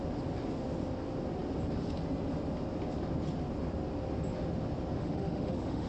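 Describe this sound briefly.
Steady running noise inside a Toronto streetcar on the move: wheels rumbling on the rails and a steady hum from the electric drive.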